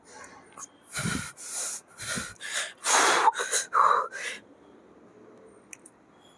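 A weightlifter's loud, strained breathing under a heavy dumbbell press: a quick string of hissing exhalations and gasps over about three and a half seconds, then quieter breathing.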